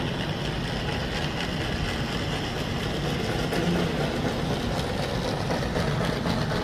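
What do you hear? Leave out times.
Electric model train running on a layout's track.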